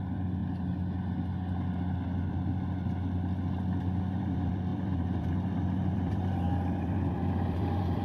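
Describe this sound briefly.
Kubota DC-70 Plus rice combine harvester running steadily under load while cutting ripe rice: a constant engine drone with the cutting and threshing machinery.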